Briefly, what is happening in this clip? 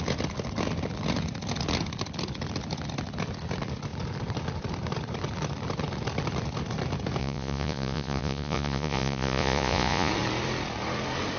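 Supercharged-class drag car V8 of a 1937 Chevy coupe, rated at 1500 hp, running loud with a rough, rapid firing beat.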